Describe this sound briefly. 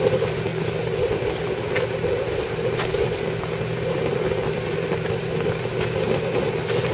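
Pellet-fired woodgas gasifier stove burning at full power with its 12-volt blower fan running: a steady low hum and rush of fan-forced flame, with a few faint ticks.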